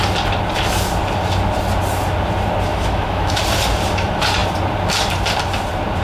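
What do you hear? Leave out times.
Steady low hum and rumble.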